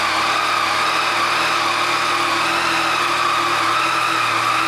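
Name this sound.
motorcycle engine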